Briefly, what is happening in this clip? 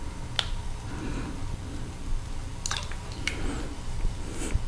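Scattered soft clicks and taps of a small glass Tabasco sauce bottle and a metal measuring spoon being handled while the sauce is shaken out into the spoon.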